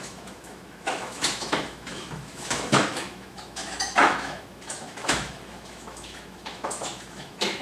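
Irregular knocks and clunks of things being handled and set down, about ten in all, the loudest about three and four seconds in.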